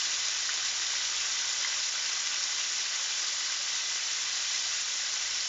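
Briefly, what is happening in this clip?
Southern fried chicken pieces deep-frying in a pan of hot oil: a steady, even sizzle of bubbling oil.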